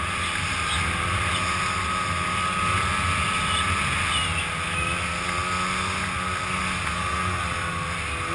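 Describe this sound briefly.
Arctic Cat Crossfire 700 snowmobile's two-stroke twin engine running under way, its pitch rising and falling with the throttle.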